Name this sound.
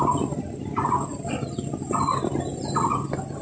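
bird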